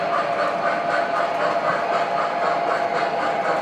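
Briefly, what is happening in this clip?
O scale model trains running on the layout.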